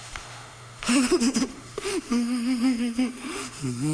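A person's voice making short vocal sounds, then a drawn-out, wavering moan held for about two seconds.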